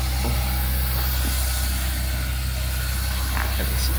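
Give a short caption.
A car engine idling steadily.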